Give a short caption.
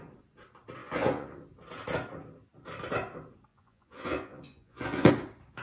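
Scissors cutting through several layers of folded fabric.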